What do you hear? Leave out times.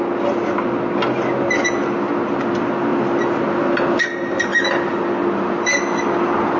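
Plastic condenser fan shroud being handled and worked into place against the radiator: scattered light clicks and knocks.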